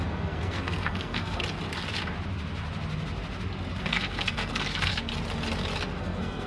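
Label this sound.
stirring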